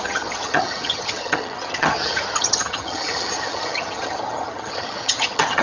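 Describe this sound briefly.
Steel mesh hydraulic oil strainer being dunked and swished in petrol in a cut-down plastic milk carton: liquid sloshing and dripping, with scattered small knocks of the strainer against the plastic.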